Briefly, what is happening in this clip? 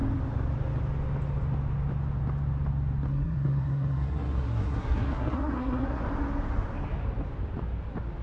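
Motor vehicle engine running with a steady low hum.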